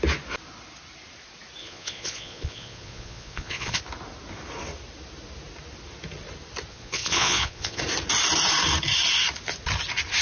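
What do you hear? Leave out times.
Crinkling and rustling of clear plastic sticker sheets as the pages of a spiral-bound sticker book are flipped and handled over paper, in irregular short crackles.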